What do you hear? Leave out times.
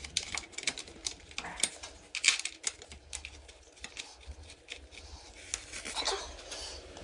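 A string of irregular small metallic clicks and clinks as steel bolts and a spanner are handled, while the front brake caliper's mounting bolts are put back in.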